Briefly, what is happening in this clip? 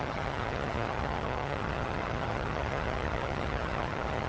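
Steady rushing of a fast-flowing river, an even noise with no breaks.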